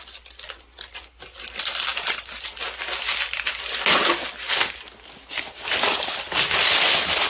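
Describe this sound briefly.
Plastic bag of refractory cement crinkling and rustling as it is cut open and handled, with dry cement powder going into a plastic tub. The rustling is irregular.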